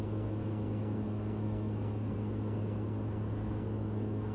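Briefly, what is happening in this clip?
Engine drone heard from inside a vehicle while under way: a loud, steady low hum with overtones that does not change in pitch.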